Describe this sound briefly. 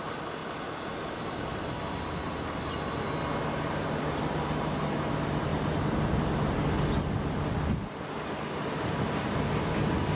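Chevy Silverado 3500HD flatbed dump truck running while its dump hoist raises the bed.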